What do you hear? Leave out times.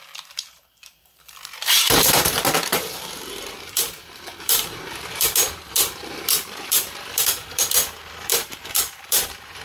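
Two Beyblade tops launched one after the other into a plastic stadium.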